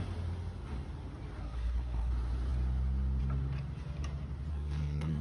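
A low motor rumble that swells and eases, with a few light clicks of parts being handled from about two-thirds of the way in.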